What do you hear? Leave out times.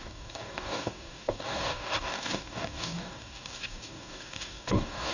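Green pad rubbing back and forth over a stained wooden frame across a joint filled with hard wax, making scratchy rubbing strokes.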